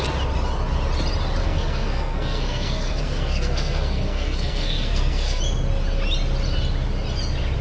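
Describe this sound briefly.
Garden birds chirping and singing, many short calls throughout, over a steady low hum.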